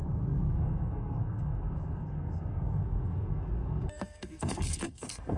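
Steady low rumble of a car driving, heard from inside the cabin. About three and a half seconds in it cuts to a short cluster of sharp clicks and rattles.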